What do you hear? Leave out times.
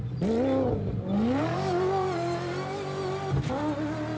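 Cross-country rally race trucks driving past at speed on dirt tracks, their engines revving hard. The pitch climbs through the gears and drops as each truck passes; there are several separate passes.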